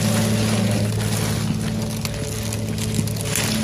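Hand clippers snipping a persimmon stem once, a single sharp click near the end, amid faint rustling of leaves and branches. A steady low hum runs underneath.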